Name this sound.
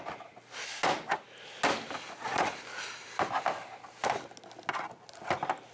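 toy figures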